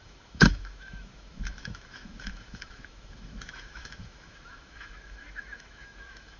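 Airsoft gunfire: one loud, sharp crack about half a second in, then scattered faint clicks and ticks, over a steady high-pitched whine.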